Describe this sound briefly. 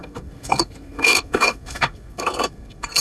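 Small tools and a marker being handled and set into the plastic tool cups on a sock knitting machine's base: a string of light clicks and clatters.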